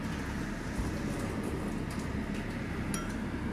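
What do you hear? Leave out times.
Food simmering in liquid in a covered stainless steel pan: a steady bubbling hiss with scattered sharp clicks and clinks, over a low pulsing hum.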